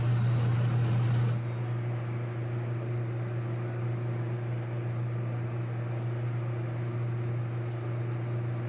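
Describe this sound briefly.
Oxy-fuel torch flame hissing steadily as it heats a rusted, seized hydraulic limit switch body to free its stuck bolts, over a loud steady low drone of ship machinery.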